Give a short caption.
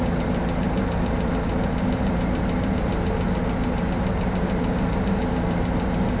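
Diesel engine of a Tadano 180G-5 all-terrain crane running steadily under the lift.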